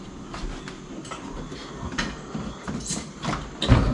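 Scattered clicks and knocks from parts and tools being handled, with one louder thump near the end.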